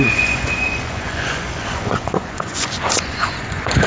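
Footsteps crunching in snow: a few irregular, faint crunches in the second half.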